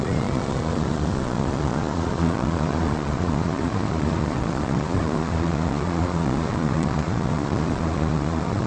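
River water rushing steadily close to the microphone, a loud even noise with no breaks.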